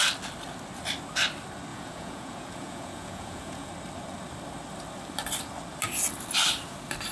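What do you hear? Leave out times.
Metal ladle stirring in a metal saucepan of dashi at a simmer, clinking and scraping against the pot with scattered sharp knocks over a low steady hiss.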